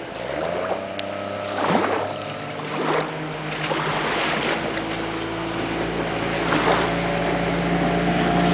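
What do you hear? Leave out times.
Motorboat engines running at speed as boats pass close by, the engine note shifting in pitch as they go by.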